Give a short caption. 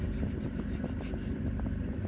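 Steady low rumble aboard a moving ship, its engines mixed with wind on the microphone.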